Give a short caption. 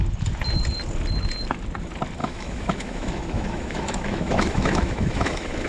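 Mountain bike rolling over a rough dirt trail: a steady rumble of tyres and wind on the microphone, with the bike rattling and knocking over bumps.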